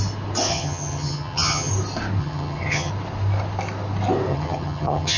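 Blended tomato sauce boiling in a pan, bubbling with scattered crackles and pops over a steady low hum. A wooden spoon stirs it in the second half, with a sharp knock about five seconds in.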